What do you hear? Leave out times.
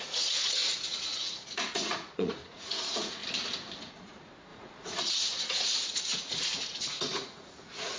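Steel tape measure blade being pulled out and run back in, in several separate bursts of metallic rattling and scraping with a few sharp clicks.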